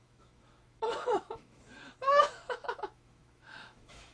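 A man laughing in short voiced bursts that rise in pitch, trailing off into a couple of breathy huffs near the end.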